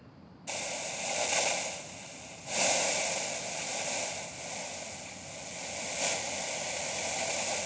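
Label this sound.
hiss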